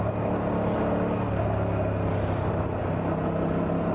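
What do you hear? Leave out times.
Yamaha XSR700's 689 cc parallel-twin engine and exhaust under way, its revs climbing and dropping several times as the bike accelerates and slows. The sound is picked up from the rider's back pocket, so it is muffled.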